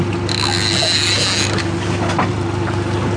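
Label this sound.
fishing reel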